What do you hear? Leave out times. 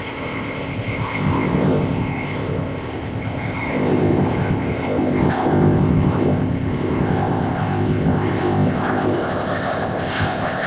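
Boeing 767-300F freighter's General Electric CF6-80C2 turbofans spooling up for takeoff.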